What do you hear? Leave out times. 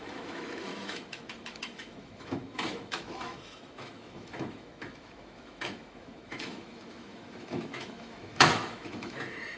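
Irregular knocks and clacks of a cabinet drawer rattling as a cat paws at its knob.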